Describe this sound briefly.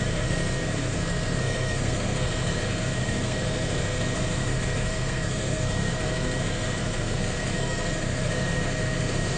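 Steady helicopter engine and rotor noise: an unchanging drone with a couple of constant whining tones over it.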